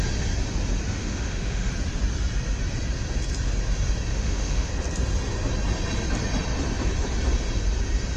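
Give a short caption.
Freight train cars rolling past close by.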